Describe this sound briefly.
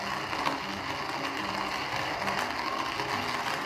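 Hand-cranked coffee mill grinding coffee beans: a continuous grinding as the handle is turned round.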